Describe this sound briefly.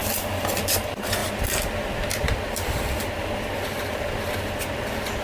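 Handling noise: a run of sharp clicks and light knocks of a steel rod and a stack of CDs against a plastic tub.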